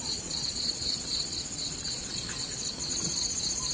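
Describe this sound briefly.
Crickets trilling steadily in a night chorus, two pitches pulsing together.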